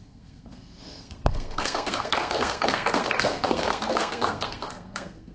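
A small audience applauding: it starts suddenly with a thump, runs for about three and a half seconds and tapers off.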